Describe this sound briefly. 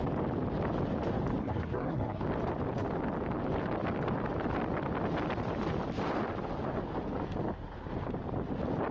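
A car rolling slowly along a gravel and dirt lane, heard from inside the car: steady tyre and road rumble with small crunches and knocks from the gravel, and wind buffeting the microphone.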